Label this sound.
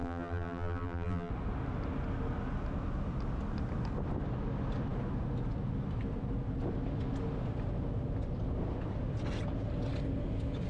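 engine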